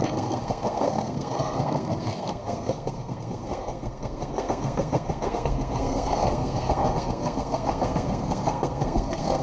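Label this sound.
skateboard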